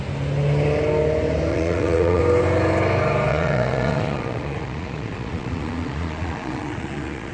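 A motor vehicle's engine running as it passes close by, its note swelling for a few seconds and then fading, over a steady low traffic rumble.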